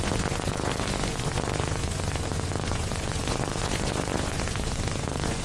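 Steady crackling hiss with scattered clicks over a low, steady hum: noise on the soundtrack rather than any scene sound.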